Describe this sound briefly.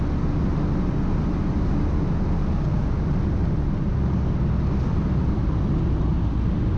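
Toyota Celica GT-Four ST165's turbocharged four-cylinder and road noise heard from inside the cabin, the car cruising at a steady speed.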